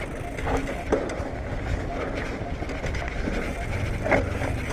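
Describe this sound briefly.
2019 Marin Bobcat Trail 5 hardtail mountain bike riding over a dirt singletrack: tyres rolling on dirt with the drivetrain and frame rattling.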